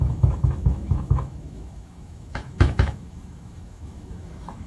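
Rubber stamp on a clear acrylic block being dabbed onto an ink pad: a quick run of soft taps, then two sharper clicks about three seconds in.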